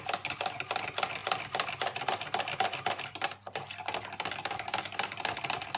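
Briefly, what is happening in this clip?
Hot water poured from an electric kettle into a plastic measuring jug of vegetable bouillon.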